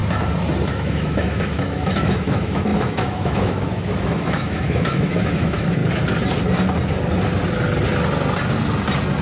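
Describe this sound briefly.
Railway passenger coaches rolling past on the track, a heavy rumble with wheels clicking over the rail joints, fading away as the train moves off down the line.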